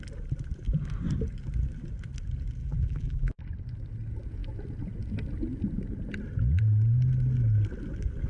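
Underwater sound picked up by a camera below the surface over a coral reef: a low rumbling wash of water with scattered crackling clicks. A loud low hum swoops up and holds for about a second, some six and a half seconds in.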